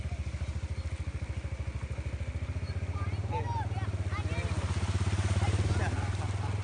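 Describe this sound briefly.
A motorcycle engine running steadily at low speed, with distant voices now and then.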